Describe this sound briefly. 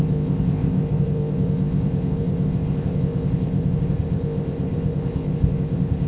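Cabin noise of an Airbus A320 in descent: a steady rumble of the engines and rushing air, with a steady hum running through it.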